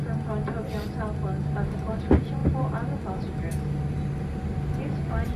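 Airliner cabin noise while taxiing: the jet engines run at a steady low hum under the murmur of voices in the cabin. Two sharp clicks come close together about two and a half seconds in.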